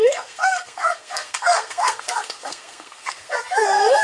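Newborn puppies whining and yelping: a quick series of short high squeaks, then a longer wavering whine near the end.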